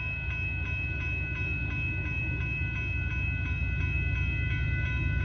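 Railroad crossing warning bell ringing steadily, about two strokes a second, over a low rumble from the approaching train that slowly grows louder.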